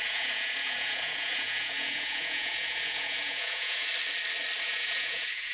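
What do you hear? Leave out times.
Corded electric power saw cutting through a plastic fender flare.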